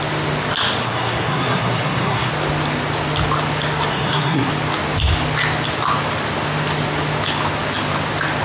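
Close-up chewing and crunching of raw Thai eggplant and spicy minced raw beef: a sharp crisp bite about half a second in, then irregular wet crunchy clicks, over a steady low hum.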